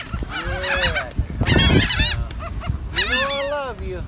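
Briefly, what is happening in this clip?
A flock of laughing gulls calling repeatedly, many short nasal cries overlapping in bursts, as they crowd in for food tossed into the air.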